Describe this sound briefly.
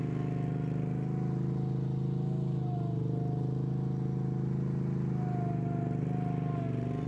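Wacker Neuson RD12 ride-on road roller's Honda V-twin petrol engine running steadily under load, its pitch sagging briefly a few times.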